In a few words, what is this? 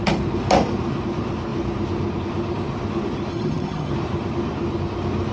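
hammer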